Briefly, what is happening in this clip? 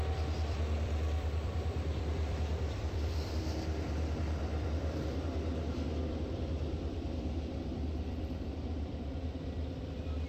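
Several diesel freight locomotives, led by an SSR CLF-class unit, running past close by.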